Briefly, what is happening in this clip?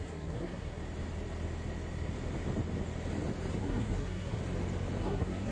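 Motorcycle engine running steadily while riding at low speed, with wind noise on the microphone.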